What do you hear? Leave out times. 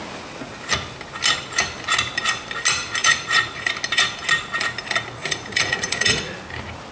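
Valve spring compressor being backed off a Toyota 3S-FE cylinder head's valve as the keepers seat.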